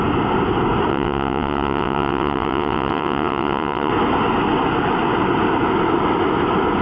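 The twin miniature turbine engines of a radio-controlled A-10 Thunderbolt model jet running on the ground before takeoff. They make a loud, steady rushing noise.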